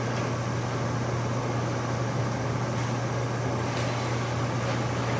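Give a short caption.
Steady low mechanical hum with an even hiss over it, like a ventilation or air-conditioning unit running.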